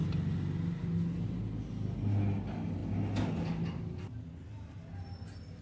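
A low, steady engine-like hum that fades about four seconds in, with a few sharp knocks, the clearest about three seconds in, as a rocking pizza cutter's blade presses through a pizza onto a metal baking pan.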